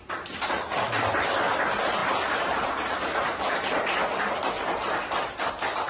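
A small audience clapping its hands: applause that breaks out suddenly at the start, holds steady, and begins to die away at the very end.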